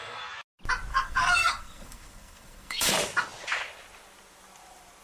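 A single shot from an Anschütz 1782 bolt-action rifle in .308 Winchester: one sharp, loud crack about two and a half seconds in, followed under a second later by a second, softer crack. About a second of clucking comes before the shot.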